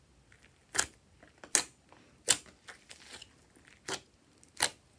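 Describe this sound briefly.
Glossy glitter slime being pulled, folded and squeezed by hand, giving off a string of sharp wet clicks and pops.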